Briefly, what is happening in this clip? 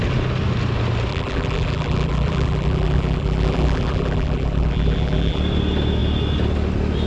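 TVS Jupiter scooter's engine running steadily on the move, with wind rushing over the microphone.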